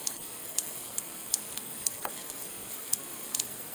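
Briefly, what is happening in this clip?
Knitting needles clicking against each other as stitches are worked.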